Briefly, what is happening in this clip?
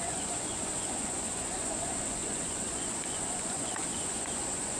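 Insects droning steadily at a high pitch in the roadside forest.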